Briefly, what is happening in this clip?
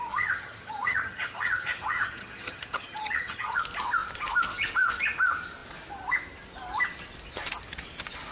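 Birds chirping and singing in short, quick phrases.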